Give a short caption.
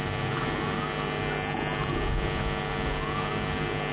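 Steady electrical mains hum on the broadcast sound.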